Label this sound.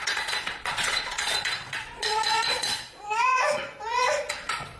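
baby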